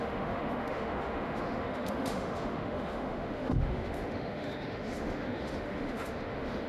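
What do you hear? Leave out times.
Footsteps of a walker on a paved village street, heard as faint repeated ticks over steady open-air street ambience.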